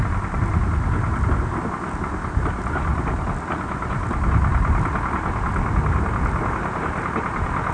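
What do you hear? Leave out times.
Diesel engine of an orange farm tractor running as it tows a flatbed trailer along a dirt road.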